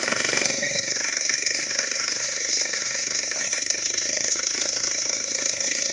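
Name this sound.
electric starter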